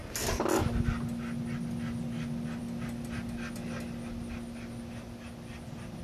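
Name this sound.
hum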